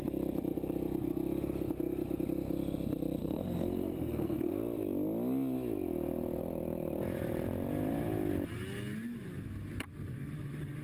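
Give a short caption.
Dirt bike engine revving up and down over and over.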